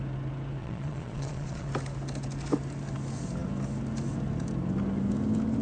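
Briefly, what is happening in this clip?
Taxi's engine and road noise heard from inside the cabin, a steady low drone.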